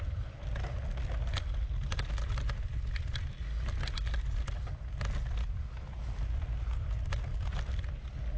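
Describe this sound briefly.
A mountain bike ridden at speed over a dirt and gravel forest trail: a steady tyre and wind rumble on the camera microphone, with frequent small clicks and rattles from the bike over the rough ground.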